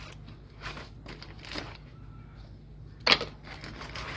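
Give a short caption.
Cardboard retail box torn open and handled by hand: scattered sharp clicks, snaps and tearing of thin card.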